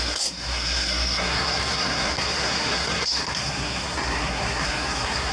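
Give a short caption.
A car engine idling steadily, heard from inside the cabin.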